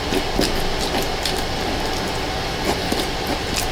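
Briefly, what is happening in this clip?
Pieces of raw chicken being packed by hand into glass canning jars: scattered small clicks and knocks of the jars and handling.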